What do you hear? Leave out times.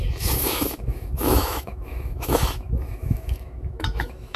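A person slurping and chewing Paldo bibimmyeon cold spicy noodles.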